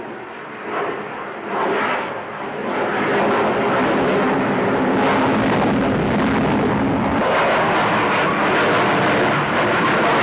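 Delta-wing fighter jet flying overhead, its engine noise growing from a moderate rumble to a loud, steady roar about two and a half to three and a half seconds in.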